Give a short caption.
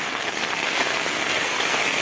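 Heavy rain falling steadily on a camping tent, an even hiss with no letup.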